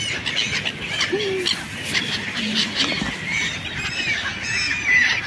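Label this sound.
gull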